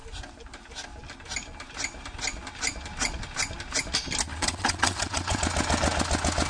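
Single-cylinder diesel engine of a two-wheel walking tractor starting up: slow, uneven firing strokes come faster and louder over the first few seconds. About five seconds in, the engine settles into a steady, loud running beat.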